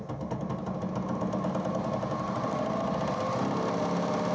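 Milling machine spindle starting up and running with a fly cutter spinning, getting louder over the first couple of seconds as it comes up to speed, then running steadily.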